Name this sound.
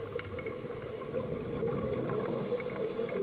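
scuba bubbles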